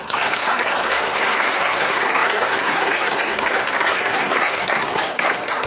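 Audience applauding. The clapping starts loud all at once and thins out near the end.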